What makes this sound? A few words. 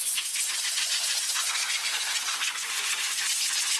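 pressurised jet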